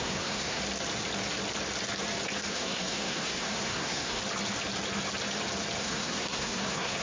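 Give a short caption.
Heavy rain falling steadily.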